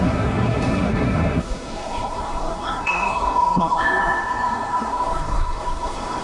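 A rushing wind-like noise for about the first second and a half, then chimes struck one after another. Each clear tone at its own pitch rings on for several seconds and overlaps the others.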